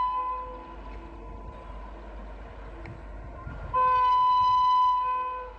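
WAP-7 electric locomotive horn on an approaching train: a blast already sounding fades out in the first second, then a second blast starts sharply about four seconds in and lasts over a second. The train's running rumble carries on between the blasts.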